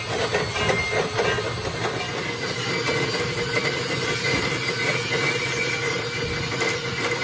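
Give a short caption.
Metal lathe cutting a heavy steel truck wheel-rim plate, the tool scraping with a steady squeal as it peels off curled chips.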